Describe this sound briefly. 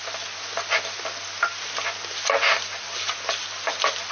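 Hands squeezing and pressing crumbly shortcrust pastry dough together in a ceramic mixing bowl, giving soft, irregular squishes and light taps against the bowl as the crumbs are brought into a ball.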